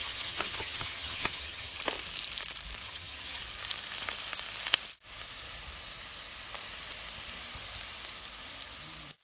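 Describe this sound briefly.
Sliced onions and green chillies sizzling in hot oil in a clay pot, with the clicks and scrapes of a spoon stirring them.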